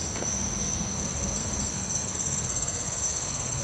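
Crickets singing: a steady high-pitched chorus, joined about a second in by a second, rapidly pulsing trill that stops near the end, over a low background rumble.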